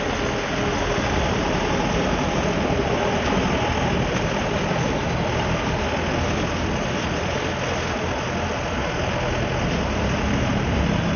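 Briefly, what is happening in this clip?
GAM Ruilong mini crawler combine harvester's engine running steadily, with the threshing drum and cutter not yet engaged.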